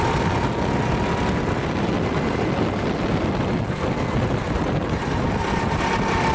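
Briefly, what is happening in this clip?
Go-kart running at speed, heard from on board: a steady rush of motor and wind noise with a whine that repeatedly rises and falls as the kart speeds up and slows.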